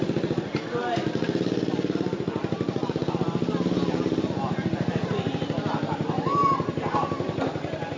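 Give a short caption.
A small engine running steadily with a fast, even pulse, and a few short voice-like calls over it.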